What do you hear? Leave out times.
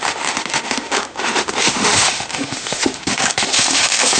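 Foil wrappers of 2018 Panini Diamond Kings trading-card packs being torn open and crinkled by hand, an uneven, continual rustling and ripping.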